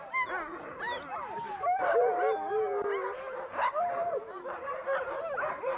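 A chorus of sled huskies on a stake-out line yipping, barking and howling at once, many voices overlapping, with longer held howls about one and a half to two and a half seconds in.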